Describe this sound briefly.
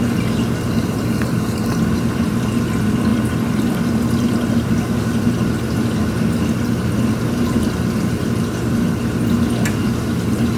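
Reef aquarium's running water circulation: a steady trickle of water over a constant low pump hum.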